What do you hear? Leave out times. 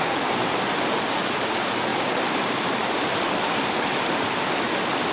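Steady rushing of a fast-flowing river.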